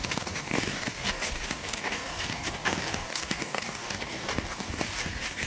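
Nordic skate blades on outdoor ice: a steady hiss of gliding with many short, irregular clicks and knocks from the strides.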